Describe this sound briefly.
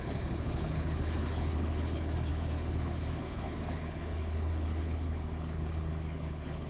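Steady low engine drone of a Darjeeling Himalayan Railway diesel locomotive hauling its train away, slowly fading.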